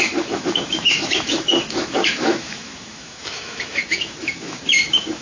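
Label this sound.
oil pastel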